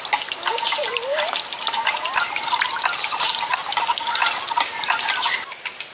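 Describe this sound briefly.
Water spilling from a bamboo spout onto a small water wheel, trickling and splashing, with birds chirping.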